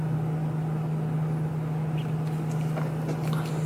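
A steady low hum, with a few faint light clicks and rustles about halfway through as solder-tabbed AAA nickel-metal-hydride cells are handled in gloved hands.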